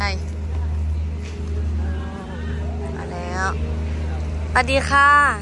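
A steady low engine-like hum that runs unchanged throughout, under a woman's voice saying hello near the end.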